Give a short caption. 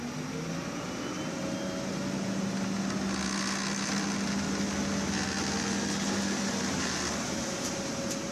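MAN 18.240 bus's diesel engine heard from inside the saloon: idling.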